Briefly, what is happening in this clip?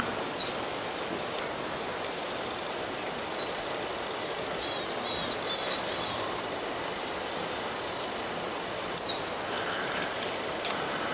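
Small birds chirping faintly: many short, high calls scattered throughout, several sliding down in pitch, with the odd faint click.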